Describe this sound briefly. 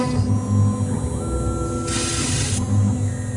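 1325 CNC router's spindle whining steadily as the bit engraves MDF.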